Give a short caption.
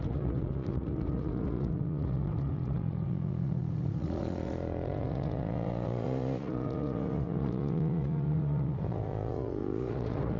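KTM supermoto motorcycle engine, heard from the rider's seat, revving up and down over and over as it accelerates out of corners, shifts and slows for the next turn.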